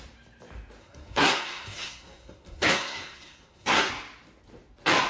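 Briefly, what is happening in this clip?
A fabric folding fan flicked open, each flick a sharp snap with a short tail after it.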